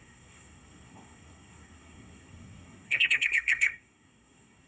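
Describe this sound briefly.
Female yellow-vented bulbul (trucukan) calling.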